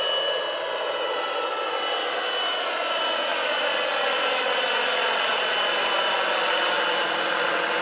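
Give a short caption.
Jakadofsky Pro 6000 model turbine of a scale Eurocopter EC-120 RC helicopter running in flight: a steady high whine over a rushing noise. The tone shifts and sweeps as the helicopter flies past.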